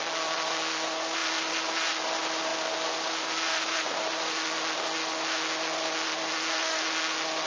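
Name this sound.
model airplane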